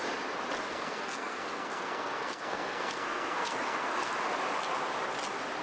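Street traffic noise around a double-deck electric tram running along the street: a steady wash of rumble and hiss, with scattered sharp clicks.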